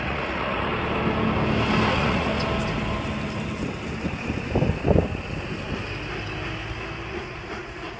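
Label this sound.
steam locomotive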